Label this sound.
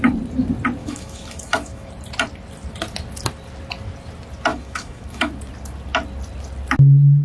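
water drip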